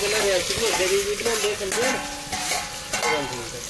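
Onions frying in a steel pot over a wood fire while a steel ladle stirs and scrapes the pot, squeaking through the first two seconds, with two sharp metal clinks after that.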